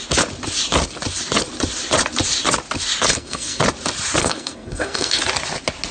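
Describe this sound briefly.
Canadian polymer banknotes being handled, counted out and laid down on a tabletop: irregular crinkling and snapping of the plastic notes with many short clicks.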